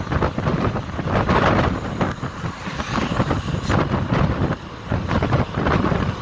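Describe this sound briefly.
Passenger coach driving at speed on a highway, heard from inside.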